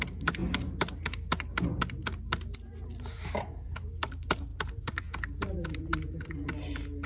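Roti dough being slapped back and forth between the palms by hand to flatten it, a quick, steady run of soft pats at about four a second.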